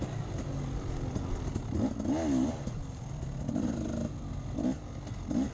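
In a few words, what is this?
motorcycle engine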